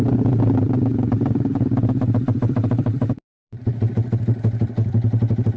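Yamaha Jupiter MX single-cylinder four-stroke engine, bored up to 177cc and breathing through a short DST Racing silencer, settling from a rev down to a steady idle with a loud, evenly pulsing exhaust beat. The sound breaks off for a moment a little past halfway, then the idle carries on.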